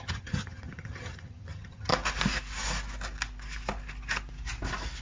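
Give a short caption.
A kitchen knife cutting an orange into wedges on a wooden cutting board: irregular knocks of the blade on the board, with slicing and rubbing sounds between them.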